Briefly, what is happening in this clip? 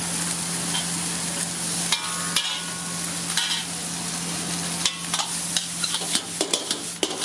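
Vegetable hakka noodles stir-fried in a wok: a steady sizzle over a constant low hum.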